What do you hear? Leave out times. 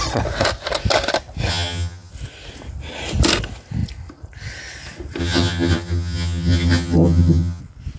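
Radio-controlled rock crawlers' electric motors and geared drivetrains running in irregular bursts during a rope recovery, with tyres and chassis scraping over rock and short quiet pauses between pushes.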